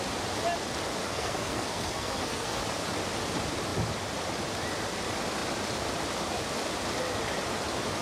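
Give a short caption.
Steady rush of river water pouring over a low rock ledge and through shallow rapids, with a few brief louder moments now and then.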